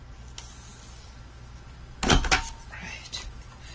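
Stampin' Up! Detailed Trio corner punch pressed down through the end of a cardstock strip, rounding its corner: a quick pair of loud clicks a little past halfway, then a fainter click.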